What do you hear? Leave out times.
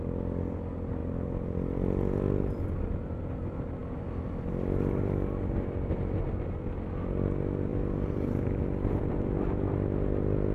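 Yamaha Mio i 125 scooter's single-cylinder engine running while riding, its revs rising and falling several times as the throttle opens and eases.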